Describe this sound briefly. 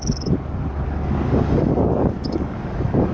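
Wind buffeting the microphone over a steady low engine rumble.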